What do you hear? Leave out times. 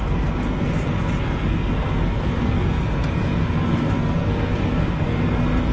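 Semi-truck's diesel engine running as the truck rolls slowly, heard from inside the cab as a steady low rumble.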